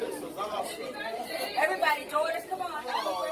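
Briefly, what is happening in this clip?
Several people talking over one another: party chatter.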